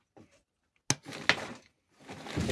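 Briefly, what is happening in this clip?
A screwdriver working on the screws of an old three-phase induction motor's metal end cover.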